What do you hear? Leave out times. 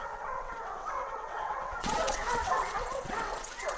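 Several bear hounds held on leads whining and yelping over one another without a break, worked up at the downed bear.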